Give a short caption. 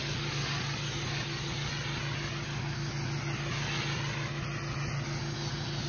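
Gas-engine pressure washer running steadily, with the hiss of high-pressure water spraying onto concrete.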